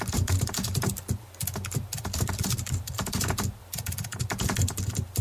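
Computer keyboard typing: a fast, continuous run of key clicks, with brief lulls about one and a half and three and a half seconds in.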